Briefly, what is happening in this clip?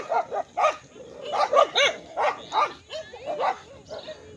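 Several free-roaming village dogs barking at each other in rapid, overlapping volleys with short lulls between, a territorial standoff between two groups of dogs.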